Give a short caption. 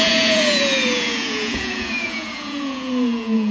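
Small wet/dry shop vac running steadily as it extracts cleaning solution from carpet, its pitch wavering slightly as the nozzle works.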